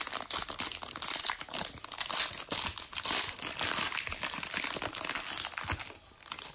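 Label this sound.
card pack wrapper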